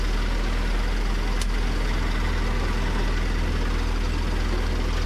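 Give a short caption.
Truck's diesel engine idling steadily.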